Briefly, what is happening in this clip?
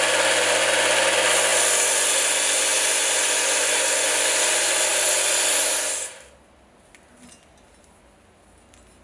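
Electric bench grinder running with a rusty steel bayonet blade worked against its spinning wheel, grinding off rust.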